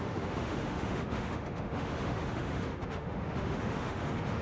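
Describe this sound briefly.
Wind buffeting the camera's microphone on a scooter riding at about 55 km/h, a steady rush of wind and road noise.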